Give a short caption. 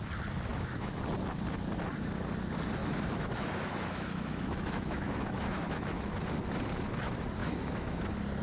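Racing go-kart engine running hard under load, heard from on board the kart.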